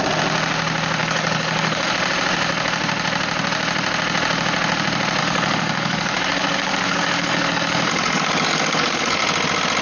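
Sewing machine running fast and steadily, its needle stroking in a rapid even rhythm, the motor's hum shifting in pitch a few times.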